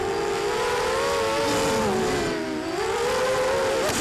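Quadrysteria Mini Mamba V2 racing quadcopter's motors and propellers, a loud whine that rises and falls in pitch with the throttle as it flies the course, dipping about two seconds in and breaking up near the end.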